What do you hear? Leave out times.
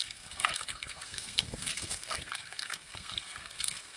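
Water sloshing and splashing in a metal basin as hands sort through live crucian carp, with irregular small splashes and wet clicks.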